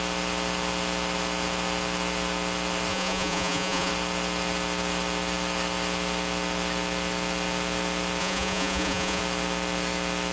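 Steady electrical mains hum with a buzzy stack of overtones, unchanging in level throughout.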